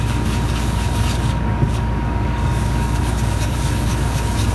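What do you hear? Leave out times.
Makeup brush rubbing powder blush onto a piece of EVA foam: soft scrubbing strokes in several spells, with a few light clicks.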